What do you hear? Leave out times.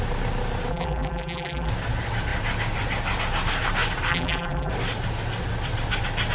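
Foam brush dabbing paint onto a stretched canvas.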